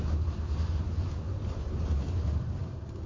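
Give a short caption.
Cabin noise inside a moving KTM-19 tram: a steady low rumble from the running gear and wheels on the rails.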